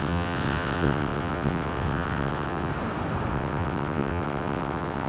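Distant fireworks heard from far off: a few faint, muffled thumps over a steady low rumble.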